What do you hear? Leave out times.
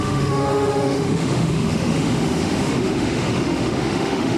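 A KAI diesel locomotive hauling a container freight train sounds its horn as it passes: a long blast.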